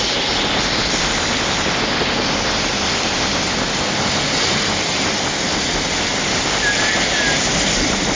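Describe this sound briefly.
Heavy rain falling in a steady hiss.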